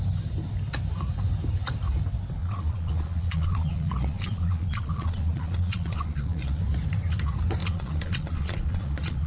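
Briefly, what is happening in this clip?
A person chewing crunchy raw fruit, with short sharp crunches scattered throughout, over a steady low rumble.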